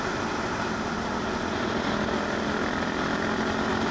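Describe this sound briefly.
CCM 644 R30 supermoto's single-cylinder four-stroke engine pulling at road speed. Its note rises and eases as the throttle changes, over a steady rush of wind and tyre noise.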